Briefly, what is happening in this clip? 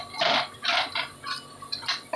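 Wooden spatula scraping and knocking against a non-stick kadhai as a thick onion-tomato masala is stirred and fried.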